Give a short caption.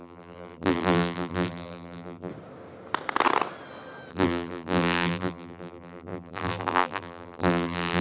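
Aerial firework shells bursting overhead in a string of loud, irregular booms, each with a short echoing tail.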